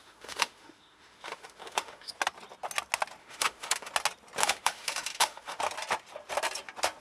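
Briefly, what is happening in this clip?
Quick metal clinks and knocks as a folding steel fire box is put together and its base plate is laid into the frame.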